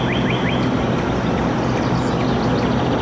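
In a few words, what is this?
songbird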